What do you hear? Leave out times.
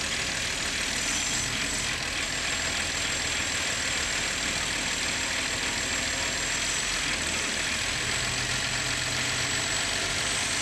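Diesel engine of a NovaBus LFS articulated bus, a Cummins L9, running steadily, with a thin high whine that slowly rises and falls in pitch.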